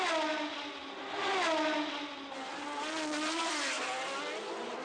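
1970s Formula One race cars' engines at racing speed as cars come through a corner, the engine pitch falling and rising as they brake and accelerate.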